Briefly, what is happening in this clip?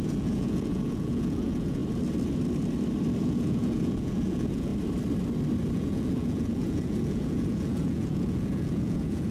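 Boeing 737-700's CFM56-7B jet engines at high power heard from inside the cabin during the takeoff roll.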